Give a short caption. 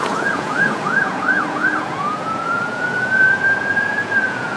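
Emergency vehicle siren.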